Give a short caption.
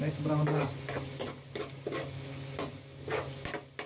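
Metal ladle stirring and scraping in a wok of chopped garlic frying in oil: a steady sizzle with many scattered clinks and scrapes of the ladle against the pan.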